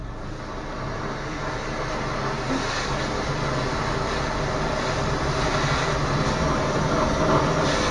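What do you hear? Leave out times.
High-pressure drain jetter running while it flushes a blocked sewer pipe, a steady machine hum with rushing water noise.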